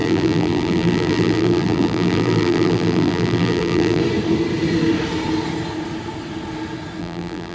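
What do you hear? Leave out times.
Sydney Trains Waratah (A set) double-deck electric train passing along the platform.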